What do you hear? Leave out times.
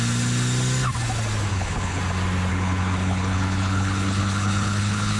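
Turbocharged Chevrolet Cobalt SS engine with a ZFR turbocharger, heard at the turbo, driven under acceleration.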